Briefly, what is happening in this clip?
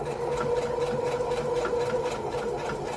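Electric domestic sewing machine running steadily, its motor whirring and the needle stitching at a rapid, even rate through fabric.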